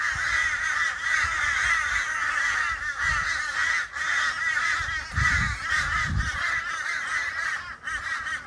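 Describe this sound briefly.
A flock of crows cawing all at once, their calls overlapping into a continuous chorus with no break.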